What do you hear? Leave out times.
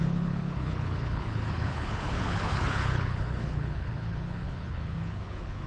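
City street traffic: a steady low rumble with about four vehicles passing one after another, each swelling up and fading away.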